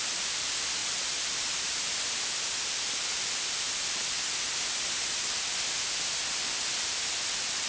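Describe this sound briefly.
Steady static hiss from an analog FPV video receiver, the empty audio channel of the drone's video link, with no motor or propeller sound coming through.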